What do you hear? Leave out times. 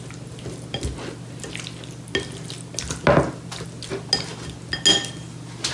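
Wooden chopsticks stirring cubed raw beef in a glass bowl to work in a cornstarch-and-oil marinade. Faint, irregular clicks and taps.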